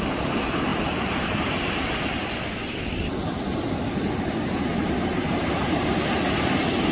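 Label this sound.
ocean surf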